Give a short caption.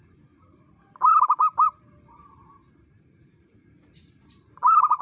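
Zebra dove (perkutut) cooing.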